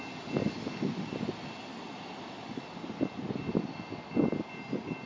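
Railroad grade-crossing bell ringing steadily as the tail of a freight train of tank and hopper cars rolls away, with irregular thumps of wind buffeting the microphone.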